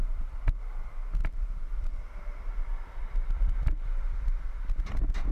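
Wind buffeting the microphone of a helmet-mounted camera on a rider of a Trikke three-wheeled carving vehicle, over the steady rumble of its small wheels rolling on pavement. Scattered sharp knocks and rattles, with a cluster of them about five seconds in as the wheels run onto a wooden bridge deck.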